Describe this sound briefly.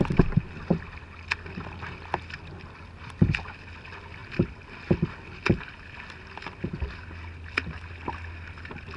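Choppy water slapping and splashing close to a kayak-mounted camera in quick, irregular splashes, mixed with a swimmer's freestyle arm strokes.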